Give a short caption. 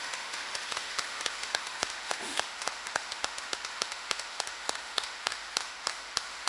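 Large audience applauding.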